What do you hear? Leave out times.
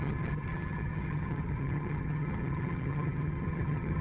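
Open-cockpit sports racing car's engine running hard at speed, heard from the cockpit. Its pitch rises in long pulls.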